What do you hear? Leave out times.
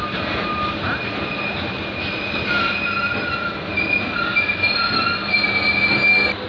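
Freight train of hopper wagons rolling past, its wheels squealing in several shifting high tones over a steady rolling rumble.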